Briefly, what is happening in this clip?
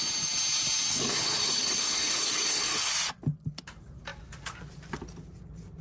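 Cordless drill boring a hole through plywood with a wood bit.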